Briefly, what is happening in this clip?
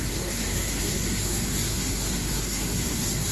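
Steady mechanical drone of running machinery, an even low hum with a hiss over it.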